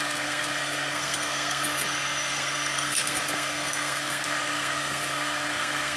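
A steady machine hum, like a fan or appliance motor, with a constant low tone under an even whooshing noise. A few faint light taps sound over it.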